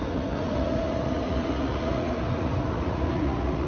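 Steady low mechanical rumble with a faint steady hum above it, the background noise of running machinery or a vehicle.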